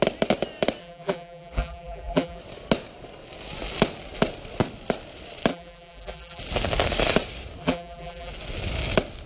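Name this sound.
fireworks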